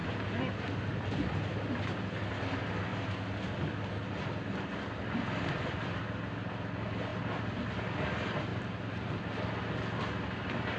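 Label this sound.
construction site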